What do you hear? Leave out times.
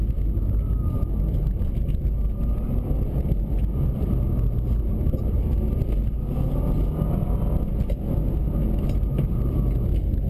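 A 2003 Subaru Forester's flat-four engine and road noise heard from inside the cabin while driving, a steady low rumble. The engine pitch rises and falls several times as it accelerates and eases off.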